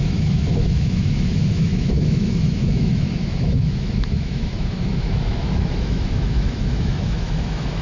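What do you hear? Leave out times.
Automatic car wash heard from inside the car: cloth wash strips slap and scrub against the windshield and body amid hissing water spray.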